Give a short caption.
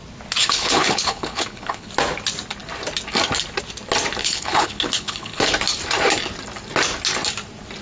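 Metal finger blades of a home-built Freddy Krueger–style glove, cut from 16-gauge metal, stabbing a paper carton.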